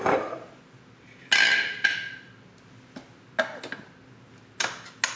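Kitchenware being handled around a food processor: about seven sharp clicks and knocks, two of them about one and a half seconds in ringing briefly like a clink. The food processor's motor starts right at the very end.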